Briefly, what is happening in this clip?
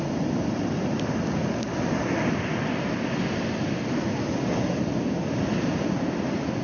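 Sea surf breaking on a sandy beach: a steady wash of waves.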